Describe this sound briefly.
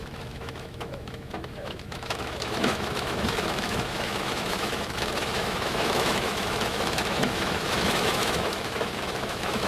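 Heavy rain pelting the windshield and roof of a moving car, over the steady hiss of tyres on a wet highway.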